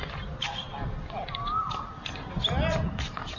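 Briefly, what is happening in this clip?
Indistinct voices talking, with scattered sharp knocks from tennis balls on a hard court.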